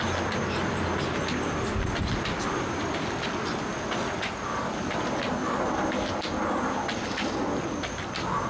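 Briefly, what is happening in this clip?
Sneakers landing and scuffing on an exercise mat laid over concrete during repeated squat jumps, as a string of short, irregular taps over steady outdoor background noise with a faint high hum.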